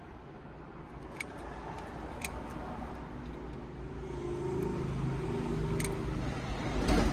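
Tube cutter being turned around a metal pipe: a low scraping rumble with a few sharp clicks, growing louder toward the end.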